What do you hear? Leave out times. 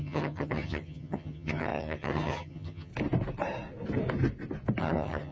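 A small knife scraping and clicking against bone as it cuts meat from a roasted goat's head on a wooden board, in an irregular run of sharp clicks and short scrapes.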